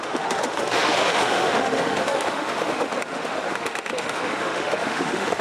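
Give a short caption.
Steady rolling rattle of a 7½-inch gauge ride-on miniature train heard from aboard.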